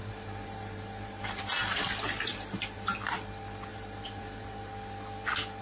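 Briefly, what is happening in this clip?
Water splashing in a basin as a sheet of rice paper is dipped in to soften and lifted out.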